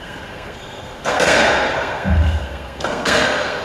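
Racketball rally: two sharp cracks of the ball being struck and hitting the court wall, about two seconds apart, each a quick pair of hits that rings in the enclosed court, with a low thud between them.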